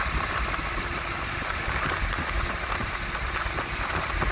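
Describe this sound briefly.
Cabin noise of a vehicle driving on a wet highway: a steady rumble of engine and tyres with road hiss.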